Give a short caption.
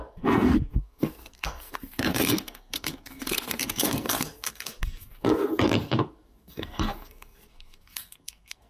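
Handling noise from camera gear: bursts of rustling with scattered sharp clicks and light knocks as a camera and its accessories are moved and fitted by hand.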